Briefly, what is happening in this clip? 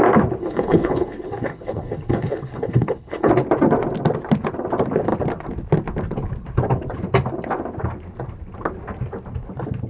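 Irregular knocks, taps and slaps on a small fishing boat's hull and deck.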